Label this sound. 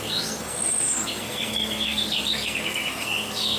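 songbird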